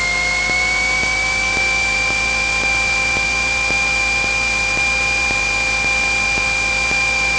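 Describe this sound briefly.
Cessna 172N engine and propeller noise heard in the cabin during the final approach.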